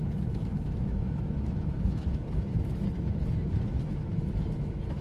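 Steady low rumble in the cabin of a Boeing 737-800 taxiing after landing, with a faint steady whine over it.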